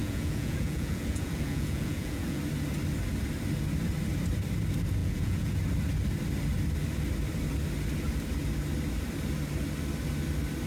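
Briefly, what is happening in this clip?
Cabin noise of a Boeing 737 taxiing: a steady low rumble from its jet engines running at low power.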